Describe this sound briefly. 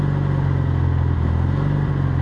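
Garden tractor engine running steadily at constant speed, with a slow, even waver, while the tractor creeps along at its slowest on its hydrostatic drive.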